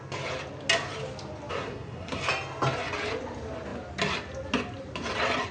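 A metal spoon stirring and scraping prawns and masala in a metal pot, giving a run of irregular scrapes and clinks over a sizzle as the masala fries in oil.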